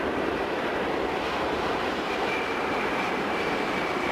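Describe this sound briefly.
Jet noise from a Qantas Airbus A380's four Rolls-Royce Trent 900 turbofans as it lands and rolls out.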